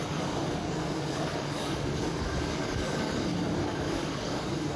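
A freight train's container wagons rolling steadily past, with a continuous noise of steel wheels on the rails.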